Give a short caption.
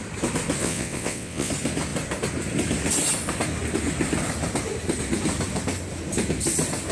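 Freight cars of a long train (covered hoppers and gondolas) rolling steadily past: a continuous rumble of steel wheels on rail, with a repeated clickety-clack as the wheels cross rail joints.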